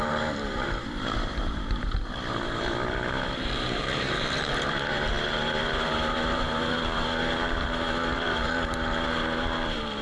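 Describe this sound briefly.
Pit bike engine revving hard close up, its pitch climbing as it accelerates and dropping again and again as the rider shifts or rolls off the throttle for corners, with other pit bikes running nearby.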